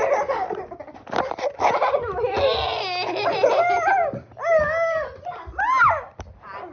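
Children laughing hard, with two high-pitched laughs about four and a half and five and a half seconds in.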